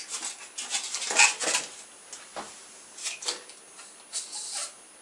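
Scattered short rubbing and handling noises as a small polystyrene boat with an inflated rubber balloon is set on the bathwater and held by the balloon's neck before launch.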